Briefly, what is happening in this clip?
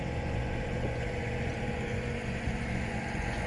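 John Deere compact tractor's diesel engine running at low speed while it backs a utility trailer on a 3-point trailer mover.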